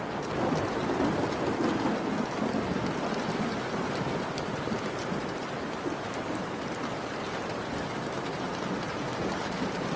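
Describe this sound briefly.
Steady rain falling.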